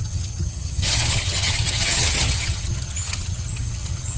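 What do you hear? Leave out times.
Dry pine needles and forest litter rustling and crackling as a hand and knife work through them by a chicken fat mushroom.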